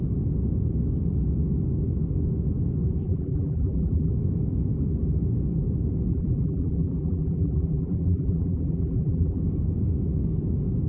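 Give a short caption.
Steady cabin rumble inside an Airbus A320-232 in flight: engine and airflow noise from its IAE V2500 engines and the fuselage, heard from a window seat, holding one even level with no change in pitch. A few faint clicks sit over it.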